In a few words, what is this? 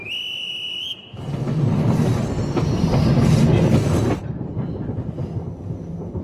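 train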